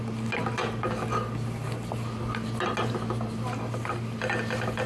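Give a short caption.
Wooden spatula stirring and scraping a thick roux around a small stainless steel saucepan: a fast, irregular run of scrapes and taps against the pan, kept up nonstop so the roux browns without scorching. A steady low hum runs underneath.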